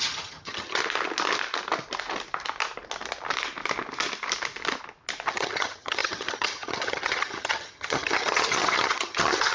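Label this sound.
parchment paper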